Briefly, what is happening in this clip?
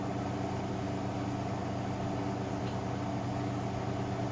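Electrolux LFE10 front-load washing machine running with a steady, even hum during its rinse stages.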